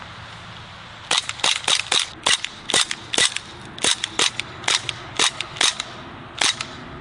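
Elite Force GHK Glock 17 gas blowback airsoft pistol firing about twenty shots in quick strings, about three to four a second, starting about a second in. Each shot is a sharp pop of gas with the slide cycling.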